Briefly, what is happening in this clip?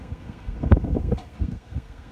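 Strong gusty wind buffeting the microphone outdoors: a steady low hiss.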